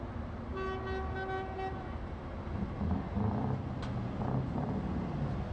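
A lorry's air horn tooting in a few short blasts about half a second in, and once more near the end, over the steady rumble of a DAF lorry's diesel engine pulling away, which swells in the middle.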